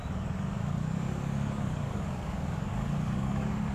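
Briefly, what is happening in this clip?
Engines of motorcycles and cars idling in a stalled city traffic jam: a steady low rumble with no sharp events.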